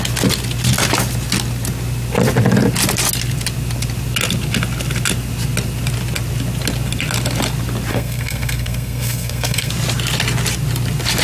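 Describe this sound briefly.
Lego Technic axle and rubber tire being handled and fitted together: irregular plastic clicks and rattles, a few sharper ones, over a low steady hum.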